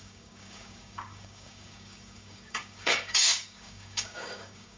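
Dishes clinking on a table: a faint click, then a cluster of sharp clinks a little past the middle, the loudest about three and a half seconds in, and one more shortly after.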